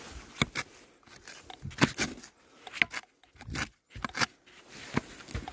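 A spade cutting and scraping into dry grass and soil: a series of irregular crunching strokes and knocks.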